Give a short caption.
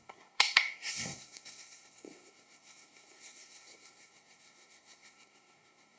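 Dry cream of rice grains trickling from a cardboard box into a ceramic bowl.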